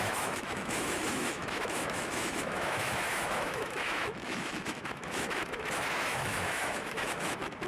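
Wind rushing over a helmet-mounted camera's microphone at skiing speed, with skis carving on hard-packed snow. The noise is loud and swells and eases every couple of seconds as the skier turns.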